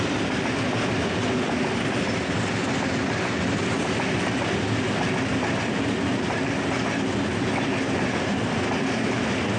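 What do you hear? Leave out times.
MÁV M62 two-stroke V12 diesel locomotive hauling a loaded ore train.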